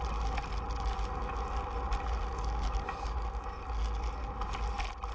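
Wind buffeting the microphone of a camera mounted on a moving bicycle, with the steady rolling noise of the bike on a paved path and scattered small clicks and rattles.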